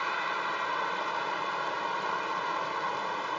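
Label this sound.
crowd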